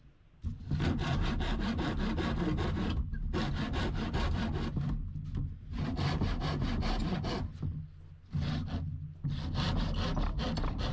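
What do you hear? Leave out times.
Hand saw cutting through an oriented strand board (OSB) panel in fast, even back-and-forth strokes.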